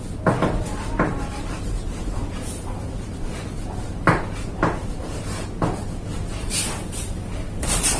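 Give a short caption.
Chalk writing on a chalkboard: a string of short, irregular scratching strokes as words are written, with a few louder strokes and taps later on.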